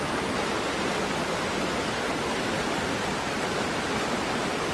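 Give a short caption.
Waterfall pouring into a rocky pool.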